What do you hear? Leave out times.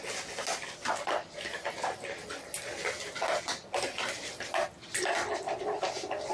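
Kittens batting at a plastic tower-track ball toy, making irregular light clatters and rattles.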